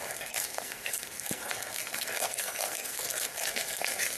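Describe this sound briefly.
A knife stirring stiff sourdough bread dough in a glass jug.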